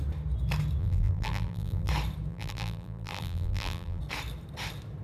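Yinikiz 2-in-1 hand-twisted salt grinder crushing coarse Himalayan rock salt: a run of short gritty crunching rasps, one with each twist, about one to two a second. The salt is going through smoothly without jamming.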